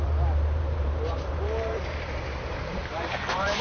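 Low rumble of longboard wheels rolling on an asphalt path, fading away over the first two seconds as the riders slow to a stop.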